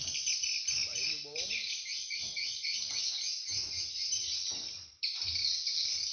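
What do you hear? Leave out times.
Loud, continuous swiftlet chirping and twittering, the lure calls played through a swiftlet house's loudspeakers.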